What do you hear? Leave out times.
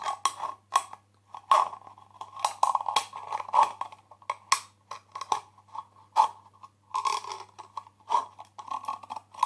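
Scissors cutting around the wall of a ribbed tin can.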